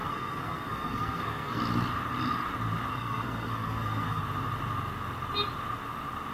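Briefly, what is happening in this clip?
Motorcycle running at riding speed in city traffic, heard from the handlebars as steady engine, road and wind noise with a steady high hum.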